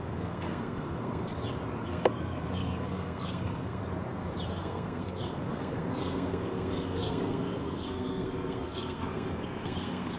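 Small birds chirping in many short, high calls over a faint steady background hum, with one sharp click about two seconds in.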